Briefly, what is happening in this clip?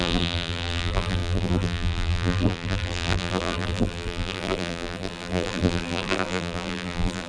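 Wind buffeting the microphone over the rattle of a mountain bike riding a rough trail, with many sharp clicks and knocks from the bike and the ground.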